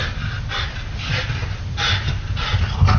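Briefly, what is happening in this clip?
Two small dogs, a French bulldog and a puppy, panting and snorting in short, irregular breaths as they play-wrestle.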